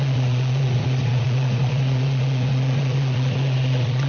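Steady low hum with a faint even hiss behind it: background room noise, with no other distinct sound.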